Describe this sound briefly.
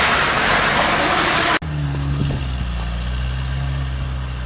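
Swollen mountain stream rushing loudly over stones.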